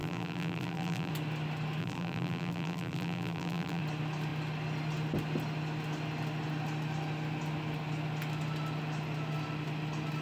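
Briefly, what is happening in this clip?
A steady low machine hum, such as a small motor or fan running.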